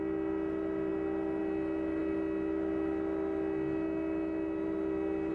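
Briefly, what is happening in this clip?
Cargo crane's hoist machinery running with a steady, multi-toned whine, heard from inside the operator's cab, as it lifts a container out of a ship's hold.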